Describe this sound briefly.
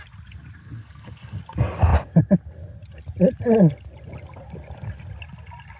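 Underwater river sound with the microphone submerged: a low rush of water broken by several bursts of gurgling bubbles, some with short falling tones.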